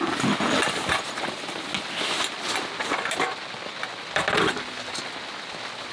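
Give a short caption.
Steady rain falling.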